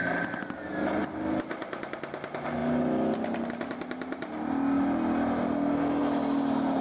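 Tracked armoured vehicles, a Type 89 infantry fighting vehicle among them, driving past with their engines running, loudest in the second half. About a second in and again about three seconds in, there are two rapid bursts of sharp reports, about ten a second, like a machine gun firing.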